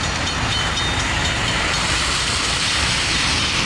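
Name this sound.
crossing bell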